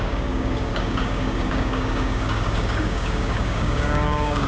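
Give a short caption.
Heavy diesel machinery running steadily, with scattered clanks and rattles of scrap metal as a grapple works the pile.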